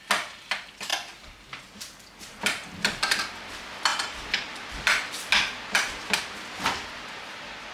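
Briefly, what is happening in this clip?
Metal spoon clinking and scraping against a glass baking dish and ceramic plates as casserole is dished out.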